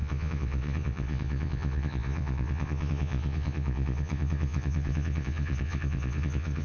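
Honda CB Megapro single-cylinder four-stroke motorcycle engine idling steadily through an aftermarket slip-on muffler, with an even, rapid exhaust beat that does not change pitch. It runs smooth.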